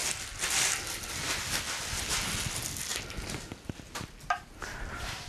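Packaging rustling and crinkling as a statue base is pulled out of its box, with a few light knocks and a brief squeak about four and a half seconds in.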